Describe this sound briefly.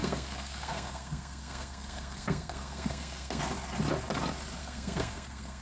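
A wooden spoon stirring pancit canton noodles in sauce in a metal pot, with scattered soft knocks and scrapes against the pot over a faint steady sizzle.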